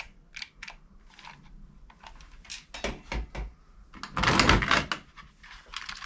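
Hard plastic toy guns clicking and clattering as they are handled and shifted about in a heaped box, with a denser, louder burst of clatter about four and a half seconds in.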